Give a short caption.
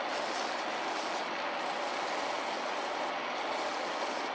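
Wood lathe running with a maçaranduba handle spinning on it, a steady mechanical noise.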